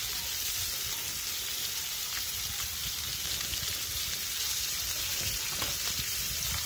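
Fish sizzling steadily as it cooks in a steel pot on a portable gas stove.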